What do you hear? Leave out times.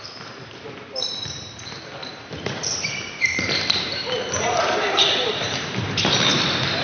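Futsal ball being kicked and bouncing on a wooden hall floor, with many short high squeaks of shoes on the court and players calling out, all echoing in the hall.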